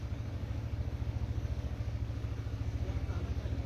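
TVS Raider 125's single-cylinder engine idling steadily, a fast even pulse with no revving.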